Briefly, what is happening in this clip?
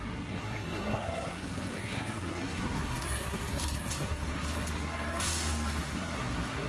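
Road traffic on a busy city avenue.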